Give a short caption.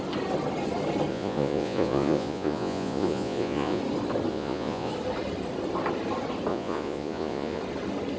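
Steady low rumble of underground station machinery with a constant low hum underneath, with faint crowd noise.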